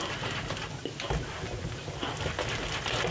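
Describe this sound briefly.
Wire whisk stirring thick cornmeal porridge in a saucepan: a soft wet patter with scattered light ticks.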